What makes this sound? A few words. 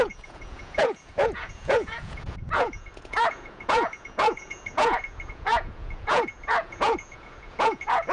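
dog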